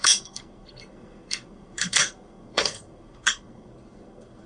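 About six short, sharp clicks and taps from handling a 1:24-scale diecast model car, its hinged trunk lid and metal body clicking against fingers. The loudest click comes about a third of a second in.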